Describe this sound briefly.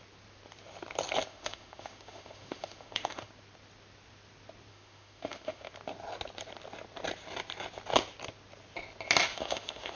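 Plastic poly mailer bag being crinkled and torn open by hand. A few short rustles come first.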